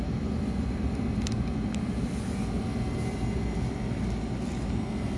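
Steady low background rumble, with two faint clicks about a second and a half and two seconds in.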